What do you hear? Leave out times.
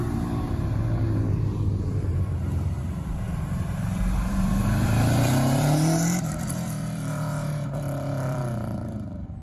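Car engines revving again and again, rising and falling in pitch.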